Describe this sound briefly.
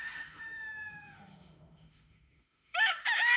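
Several Kelso gamefowl roosters crowing in turn, about five crows, two of them loud and near and the others fainter.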